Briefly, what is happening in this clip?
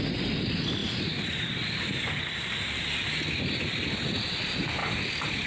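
A vehicle rolling slowly at low speed: a steady hiss over an uneven low rumble of engine and tyres.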